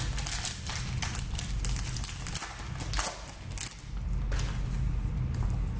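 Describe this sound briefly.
Plastic trading-card pack wrappers being torn open and handled: a continuous, irregular run of crinkling and crackling, with a steady low hum underneath.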